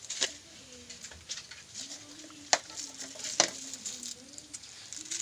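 A bird cooing in a low, wavering series of rising-and-falling notes. Three sharp clicks cut in, the two loudest about a second apart near the middle.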